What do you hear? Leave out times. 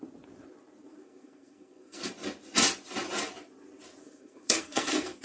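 Kitchen handling sounds.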